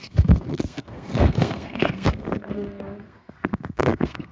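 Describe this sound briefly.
Loud rustling, scraping and knocking right on a phone's microphone as the phone is handled with its lens covered.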